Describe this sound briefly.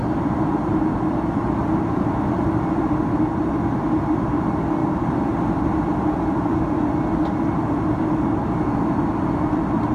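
Steady cabin noise of a Boeing 767-300ER in flight, heard from a window seat: turbofan engine noise and rushing air blend into one even drone with a low hum in it.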